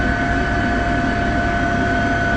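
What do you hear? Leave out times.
Helicopter turbine engine and rotor noise, heard from aboard the helicopter: a steady drone with several high, whining tones held throughout.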